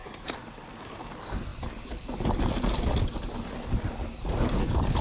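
Downhill mountain bike rolling over a dirt forest trail, heard from a handlebar camera: tyre noise on the dirt with constant knocks and rattles from the bike over bumps, and wind on the microphone. It gets louder about one and a half seconds in.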